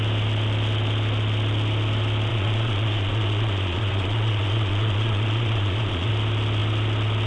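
Cabin drone of a small high-wing light aircraft in flight: its engine and propeller run at a steady cruise, a loud, unbroken low hum with rushing noise over it.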